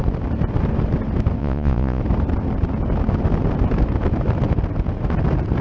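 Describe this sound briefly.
Caterham Seven race car running at speed, its engine droning steadily under heavy wind buffeting on the open-cockpit microphone.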